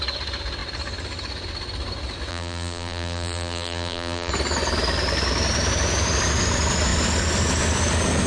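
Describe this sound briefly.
BR Class 20 diesel locomotive, with its English Electric eight-cylinder engine, approaching and running past at the head of a train of coaches.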